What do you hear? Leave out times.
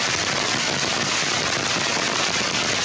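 Heavy rain falling steadily, an even dense crackle of countless drops.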